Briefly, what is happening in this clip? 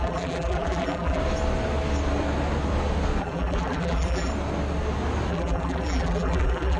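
A steady engine rumble, likely a boat motor running.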